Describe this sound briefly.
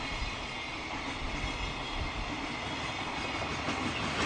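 Container wagons of a JR Freight train rolling past with a steady rumble and clatter of wheels on rail.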